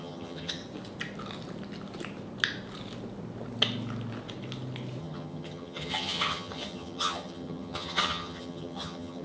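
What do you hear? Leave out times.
Mouth-close crunching and chewing of crispy deep-fried salted pork knuckle skin.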